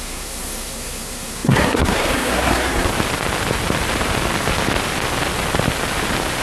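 Worn 16mm film soundtrack with no programme sound yet: a low steady hum, then two loud pops about one and a half seconds in, followed by hiss with scattered crackles and clicks. A steady tone comes in near the end.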